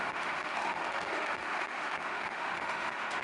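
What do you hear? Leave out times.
Theatre audience applauding steadily after a ballet performance.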